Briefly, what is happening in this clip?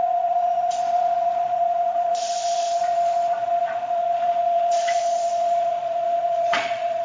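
Motor and cutter of a horizontal milling machine for T-section aluminium profiles running with a steady high whine whose pitch sinks very slightly.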